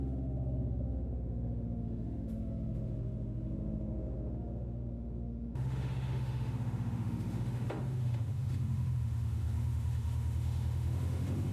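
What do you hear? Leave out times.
Subaru Impreza's flat-four engine running at low speed as the car is driven slowly up onto a flatbed trailer.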